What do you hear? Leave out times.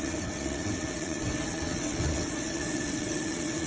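CNC turret lathe running, a steady machine hum with a constant whine.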